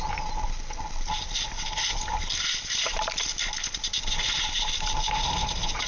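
Wind rumbling on the microphone, with faint scattered taps and crunches on snowy ice as a fish is hauled out and dropped onto it, and a thin steady whine in the background.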